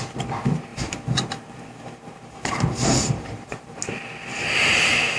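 Trading cards being handled and slid across one another: light clicks and scrapes, then a longer soft rustle near the end.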